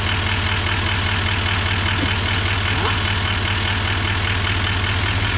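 Pickup truck engine idling steadily, a low even pulse with no change in speed.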